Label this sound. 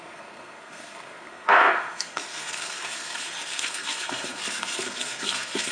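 spoon stirring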